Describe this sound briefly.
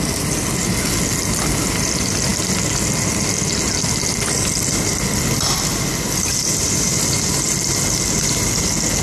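Bacon, mushrooms and onions frying in oil in a pan with a steady sizzle.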